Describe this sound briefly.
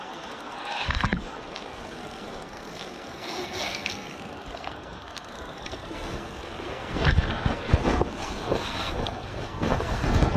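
Rustling and bumping of a body-worn camera as its wearer moves along a grassy riverbank, over the steady rush of the river.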